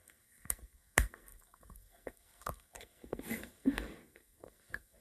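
Bites into a hollow white chocolate shell, picked up by a close clip-on microphone: a sharp snap at the start and another just over half a second in, then chewing with wet mouth sounds.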